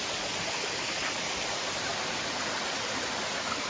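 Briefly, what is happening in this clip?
Steady, even rush of water from a small waterfall spilling down a rock face into a rocky creek.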